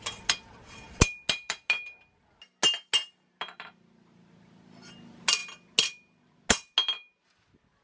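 Hand hammer striking a golok blade of car leaf-spring steel on a steel anvil: about twenty irregular blows in short groups, each with a bright metallic ring.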